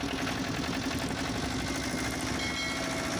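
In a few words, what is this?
birds; toy truck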